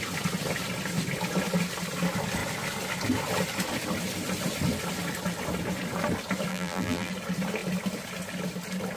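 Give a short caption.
Water running steadily, with a few light knocks.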